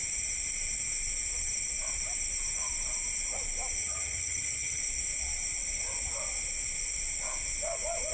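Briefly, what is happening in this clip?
Night insect chorus of crickets and cicadas: a steady, high-pitched, many-layered trilling.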